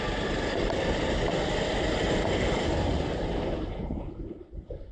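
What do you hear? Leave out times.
Wind rushing over the microphone with road noise from a moving motorcycle, with a few faint clicks.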